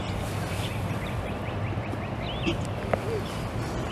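Outdoor ambience of small birds chirping over a steady background hiss, with one sharp click about three seconds in.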